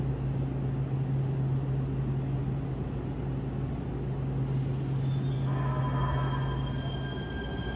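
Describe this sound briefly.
Electric light rail trains in a station.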